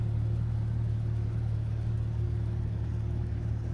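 2016 Porsche 911 GT3 RS's 4.0-litre flat-six idling steadily.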